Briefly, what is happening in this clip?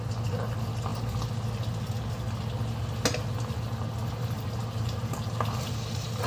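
Black bean sauce simmering and sizzling in a frying pan as cornstarch slurry is stirred in to thicken it, with a metal spoon stirring and basting. Scattered sharp clinks of the spoon on the pan and bowl.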